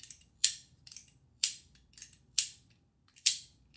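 The spring-loaded hammer of a 3D-printed flare gun replica is cocked and let fall again and again. It gives five sharp plastic snaps about a second apart, with faint clicks between them as it is drawn back. The hammer and its spring are working.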